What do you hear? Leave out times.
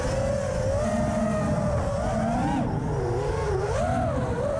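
Brushless motors and propellers of a 5-inch FPV racing quadcopter (Mr. Steele Silk V2 motors, HQProp 5x4.3x3 props) heard from the onboard camera.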